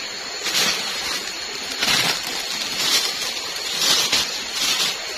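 Footsteps crunching on dry leaf litter, about one a second, over a steady high insect whine.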